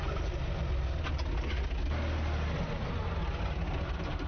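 UTB 445 DT tractor's diesel engine running steadily, heard from inside the driver's cab as a loud low rumble, with a few short sharp clicks over it.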